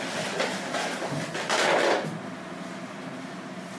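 A polystyrene foam shipping box being opened: the foam lid pulled off and handled, with a short rough scraping rustle about two seconds in and lighter handling noises before it.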